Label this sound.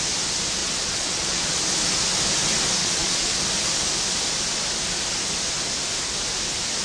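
microphone hiss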